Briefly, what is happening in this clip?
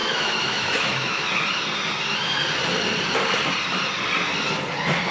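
Battery-powered 1:10 scale RC Lamborghini Murcielago toy car driving, its electric motor and gears whining up and down in pitch as it speeds up and slows.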